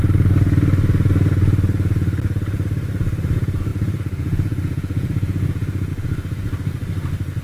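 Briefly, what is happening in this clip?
Motorcycle engine running steadily at low speed, with a rapid low pulsing from its firing.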